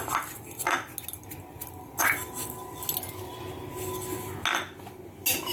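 A metal spoon clinking and knocking against steel kitchen utensils: several separate strikes, one leaving a faint ringing tone for about two seconds, then a quick run of clatter near the end.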